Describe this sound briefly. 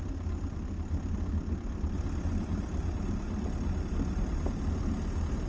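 Dacia Duster driving off-road: steady engine and tyre rumble.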